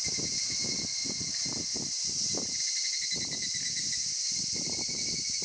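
Higurashi (evening cicada) calling: a rapid, even pulsing over a steady high insect hiss, with irregular low rumbling underneath.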